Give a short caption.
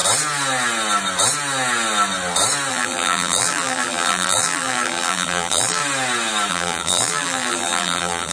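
Suzuki V100 100cc two-stroke scooter engine being blipped on the throttle during carburettor tuning.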